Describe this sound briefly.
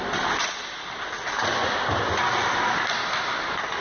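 Ice hockey in play: skate blades scraping the ice over a steady rink hiss.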